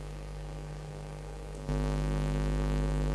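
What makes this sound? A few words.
electrical hum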